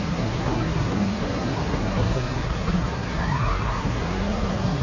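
Steady rush of water moving through a log flume ride channel, a constant noisy wash. A short tone rises and falls about three and a half seconds in.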